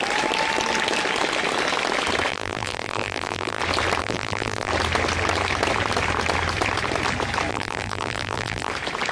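Crowd applauding at the end of a fireworks display, dense clapping that swells up at the start and holds steady.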